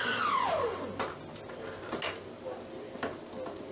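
Electric stand mixer's motor spinning down after being switched off, its whine falling steadily in pitch and fading over about the first second. After that come faint sharp clicks about once a second.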